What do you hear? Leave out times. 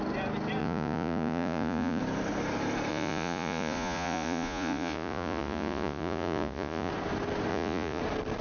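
1979 Porsche 930 Turbo's air-cooled turbocharged flat-six heard from inside the cabin, pulling hard at speed, its pitch climbing through the gears.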